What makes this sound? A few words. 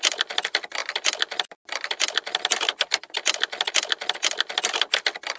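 crowd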